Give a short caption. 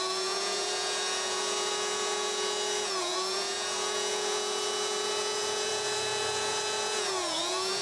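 A few clicks and knocks of the tool being handled.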